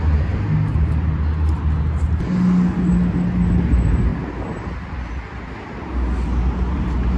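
City street traffic: the low engine rumble of passing road vehicles. It eases off a little past halfway, then another vehicle's low rumble comes up.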